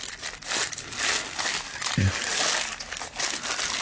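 A small clear plastic zip-lock bag of mounting parts crinkling and rustling as gloved hands handle it, with scattered small clicks. A brief voice sound comes a little past halfway.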